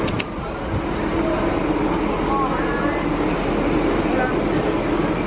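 Loud, steady rumbling noise with indistinct voices faintly in the background.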